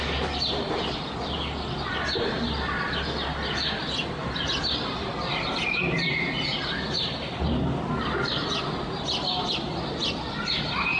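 Small birds chirping: many short, quick chirps, with a brief whistled phrase that comes back three times.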